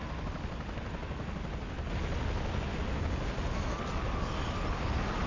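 Tornado wind: a steady, deep rushing rumble with hiss that slowly grows louder, with a faint whistling tone in the second half.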